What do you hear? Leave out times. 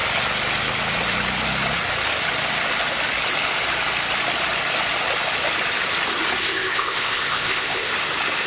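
Steady rushing and churning of water swirling in a whirlpool vortex.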